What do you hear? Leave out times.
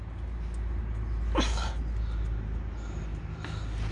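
A steady low machine rumble with a faint hum, broken by a few sharp clicks and knocks as the wiring connectors under the engine are handled.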